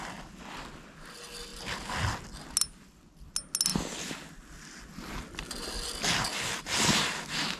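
Spinning reel on a short ice-fishing rod being handled and wound: small mechanical clicks and scraping, mixed with rustling of gloves and jacket.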